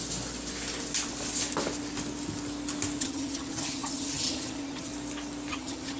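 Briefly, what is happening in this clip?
Dogs' toenails clicking and pattering on a tile floor as several small dogs shuffle about at close quarters, with a faint steady hum underneath.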